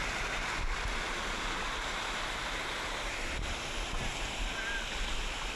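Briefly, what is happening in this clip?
Water rushing and splashing as a tube rider shoots out of a water slide into the splash pool.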